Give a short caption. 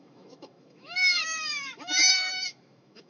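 Newborn goat kids bleating.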